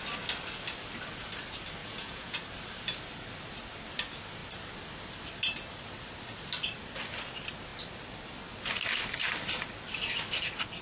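Hot frying oil left in a pot crackling and popping in scattered, irregular small pops after the fish is lifted out, with a denser run of crackles about nine seconds in.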